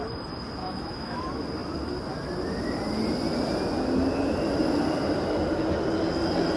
Sound effects > Vehicles
Tram sound
Tram arrival and departure sequences including door chimes and wheel squeal. Wet city acoustics with light rain and passing cars. Recorded at Sammonaukio (17:00-18:00) using iPhone 15 Pro onboard mics. No post-processing applied.
15, city, iPhone, light, mics, Pro, rain, Tram